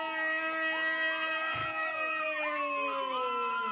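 A man's voice holding one long, unbroken goal shout, its pitch sinking slightly near the end, with spectators shouting and cheering around it.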